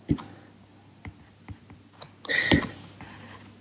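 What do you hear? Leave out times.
Stylus tapping and scratching on a tablet screen during handwriting: a few light, scattered clicks.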